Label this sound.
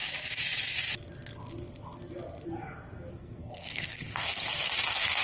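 deep frying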